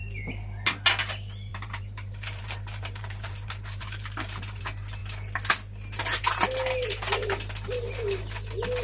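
Clicks and rattles of plastic casing and small parts being handled as a CD cassette player is taken apart, over a steady low hum. From about six and a half seconds in, a pigeon coos repeatedly, a short rounded note about every half second.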